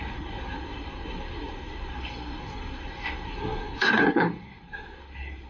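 A screwdriver is forced through a rubber grommet to punch a hole for a hose. There is low handling noise, then one short loud burst about three and a half seconds in as the blade pushes through the rubber.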